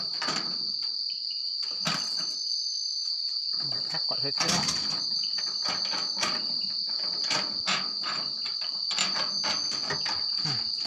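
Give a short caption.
Steady high-pitched chorus of crickets.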